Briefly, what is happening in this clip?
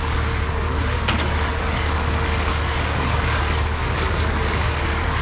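Steady low rumble of road traffic with a constant hum underneath, unbroken throughout.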